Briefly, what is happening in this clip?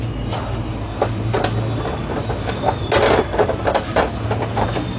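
Hands handling an LED TV's backlight diffuser sheets and frame during reassembly, making a series of light clicks and taps.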